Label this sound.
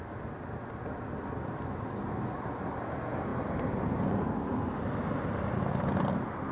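vehicle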